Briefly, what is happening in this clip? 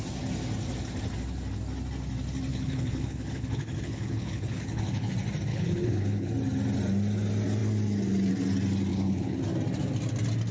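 Car engine running at low speed, a steady low hum that shifts in pitch a few times as it revs lightly.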